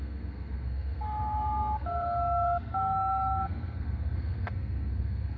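Three touch-tone (DTMF) dual-tone beeps, each under a second long, sound in quick succession about a second in, the kind a railroad radio carries when a crew dials up over the channel. Under them a freight train rumbles steadily across a steel trestle, and a single sharp click comes about four and a half seconds in.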